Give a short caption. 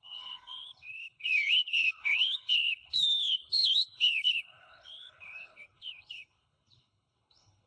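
Oriental magpie-robin singing loud phrases of rapid, varied whistles and chirps, in about five bursts with short pauses between them.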